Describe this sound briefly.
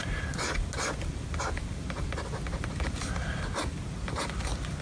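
Fountain pen nib faintly tapping and scratching on paper as spots and short strokes are drawn.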